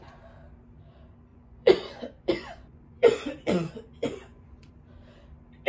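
A woman coughing hard off-camera: a run of five sharp coughs starting about one and a half seconds in, then another near the end.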